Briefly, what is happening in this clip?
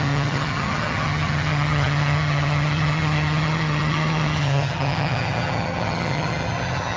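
Twin-turbocharged Mitsubishi V6 in a front-wheel-drive automatic Dodge Stratus making a full-throttle pull on a chassis dyno.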